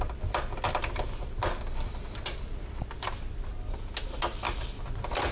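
Screwdriver backing a long screw out of a computer's plastic chassis: faint, irregular clicks and ticks as it is turned.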